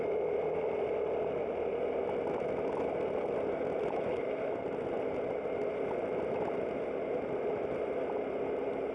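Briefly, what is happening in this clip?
Aprilia SportCity scooter's engine running steadily while riding along, with a few short clicks and rattles in the latter part.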